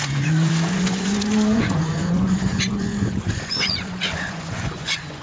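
A boat's outboard engine runs, its pitch rising over the first two seconds, then dropping and holding steady. Over it come scattered sharp splashes as a seal thrashes a big fish at the surface, and a gull calls once about four seconds in.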